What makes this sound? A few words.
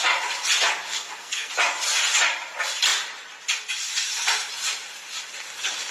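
cat scratching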